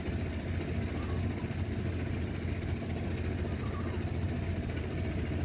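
A motorboat's engine running steadily, heard from on board the boat, with a steady low drone.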